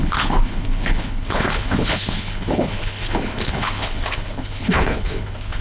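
Scattered rustles and light knocks of people shifting in chairs and handling papers as one more person sits down, over a steady low hum.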